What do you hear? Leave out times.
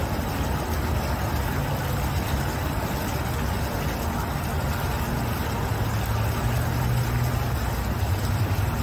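Steady splashing of a fountain's single water jet falling back into its pool.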